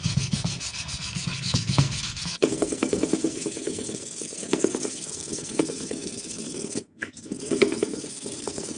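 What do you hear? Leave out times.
Sandpaper rubbed back and forth over a wet wooden knife handle in wet sanding, a steady rasping hiss in stretches broken by a few short silences.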